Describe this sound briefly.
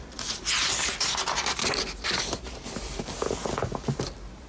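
Paper pages of a printed workbook being turned by hand.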